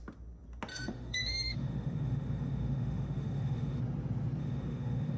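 Ninja DualZone air fryer being started: a few clicks from its buttons and dial, a short beep about a second in, then its fan running with a steady low hum.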